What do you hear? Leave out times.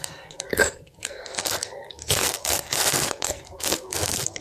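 Irregular crackling and rustling close to the microphone: a loose run of short clicks and scrapes.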